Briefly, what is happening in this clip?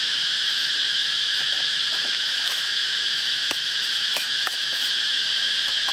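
Steady chorus of insects, a continuous high-pitched drone, with scattered small sharp clicks and taps.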